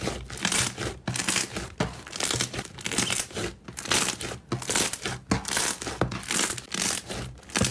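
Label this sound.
slime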